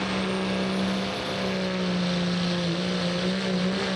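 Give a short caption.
Diesel pickup trucks pulling a sled under full load, engines held at high revs while struggling for traction.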